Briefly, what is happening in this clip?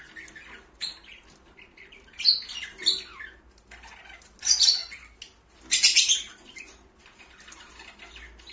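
Small pet parrots chirping in short, shrill bursts, on and off throughout.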